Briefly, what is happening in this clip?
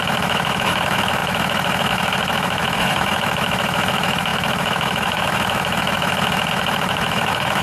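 A motor running steadily without a break.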